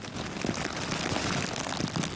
Plastic grocery bags
You could pretend this what ever you want. It could be fire crackling, a rock slide, walking through snow, an ocean… but it’s just a bunch of Safeway and Walmart grocery bags. Have fun
static, click